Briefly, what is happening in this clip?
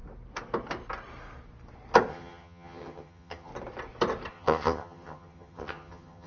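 Scattered small metal clicks and clunks from a Foxbody Mustang hood and its hinge as a hood bolt is worked in by hand.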